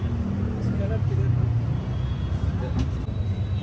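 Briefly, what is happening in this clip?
Street traffic: a steady low rumble of passing vehicles with horns tooting again and again.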